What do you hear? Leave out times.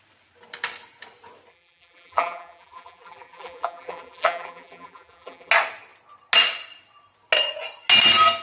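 Metal spatula scraping and clanking against an iron kadhai as soft cooked tomatoes are stirred and mashed, in irregular strokes with a few louder clatters.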